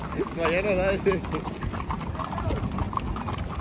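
Hooves of saddle horses clip-clopping at a walk, heard from on horseback, a run of short irregular clicks. A voice briefly cuts in about half a second in.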